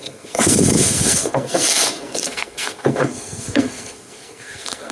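Hands working engine wiring-harness parts back into place: about a second of rubbing and scraping, a shorter scrape just after, then a few light clicks and knocks.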